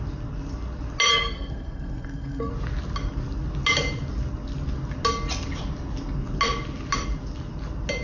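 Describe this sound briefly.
Salad servers tossing a chopped vegetable salad in a glass bowl: irregular clinks as they strike the bowl, each ringing briefly.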